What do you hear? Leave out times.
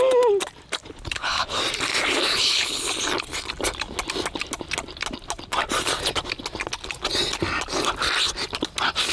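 Close-up, loud eating sounds of cooked turtle and its eggs eaten by hand: wet smacking, chewing and slurping in a dense run of clicks.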